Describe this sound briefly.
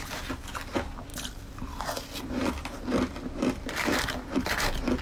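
Close-up crunching and chewing of a mouthful of frosty crushed ice: a dense, irregular run of crisp crackles and crunches, with a few short lulls between bites.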